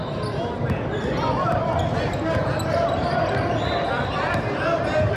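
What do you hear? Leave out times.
A basketball bouncing on a hardwood gym floor, with the voices of players and spectators in the background, echoing in a large gym.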